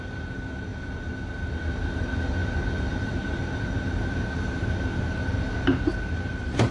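Steady low background rumble with a constant high-pitched whine. A few knocks come about five and a half and six and a half seconds in, the loudest at the very end, as plastic squeeze sauce bottles are handled and put down.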